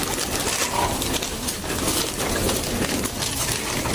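Racing pigeons moving about and flapping in a wire-mesh loft, with dense rustling and scattered light taps and clicks.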